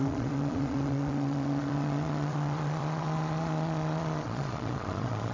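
Race-prepared 1972 BMW 2002's four-cylinder engine pulling steadily under load while driving. It holds a steady note, rises a little, then drops slightly in pitch about four and a half seconds in.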